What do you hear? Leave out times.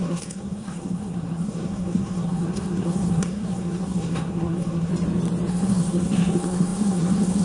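Dishes being washed at a sink: tap water running steadily, with plates and cutlery clinking now and then. A metal spoon stirs curry in a ceramic bowl, over a steady low hum.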